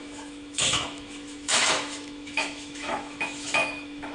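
Small steel tadka pan clanking against a gas stove's burner grate: two loud metal clanks about a second apart, followed by a few lighter clicks and knocks.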